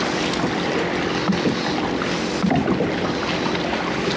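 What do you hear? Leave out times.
Water lapping against the hull of a Pelican Catch PWR 100 fishing kayak, with many small scattered knocks and taps, over a steady low hum.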